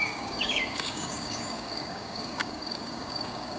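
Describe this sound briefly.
Outdoor evening ambience: a steady, high-pitched insect trill like a cricket's.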